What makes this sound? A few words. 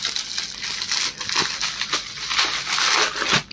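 plastic packet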